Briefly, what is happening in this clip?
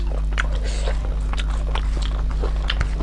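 Close-up mouth sounds of eating snail curry: many small, irregular clicks and smacks of biting and chewing.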